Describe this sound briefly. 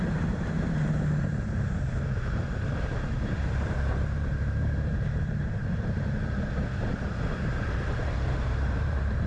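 Motorcycle engine running at road speed, its note stepping up and down with the throttle, under steady wind noise on the microphone.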